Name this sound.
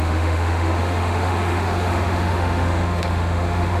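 vehicle engine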